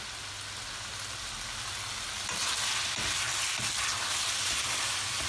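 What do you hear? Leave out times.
Chicken pieces frying in a stainless steel pan, sizzling steadily while a wooden spoon stirs them, scraping and clicking against the pan.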